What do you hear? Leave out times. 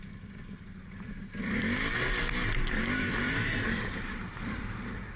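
Quad ATV engines running through snow on a Bombardier four-wheeler.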